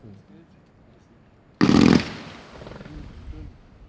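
Hoops Pyrotechnik 'Sunglow Strobe' F3 firework battery firing a fan-shaped volley: a rapid ripple of launch shots about two seconds in, lasting under half a second and then ringing away.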